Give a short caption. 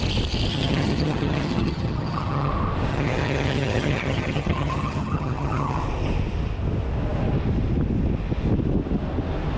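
Wind rushing over the microphone and skateboard wheels rolling on asphalt during a fast downhill skateboard run, a steady loud noise throughout.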